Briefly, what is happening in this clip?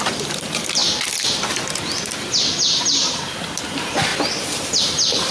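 Birds chirping in short repeated bursts of high notes, with scattered sharp clicks and a few louder knocks.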